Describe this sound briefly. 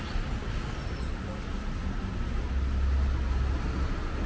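Low rumble of TTC hybrid-electric city buses running at the curb, over a steady hiss of wet-street traffic.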